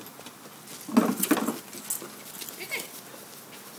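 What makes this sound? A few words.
dog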